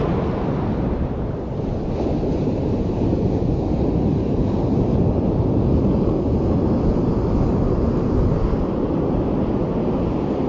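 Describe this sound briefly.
Ocean surf breaking and washing up the beach in a continuous rushing wash that swells and ebbs, with wind buffeting the microphone.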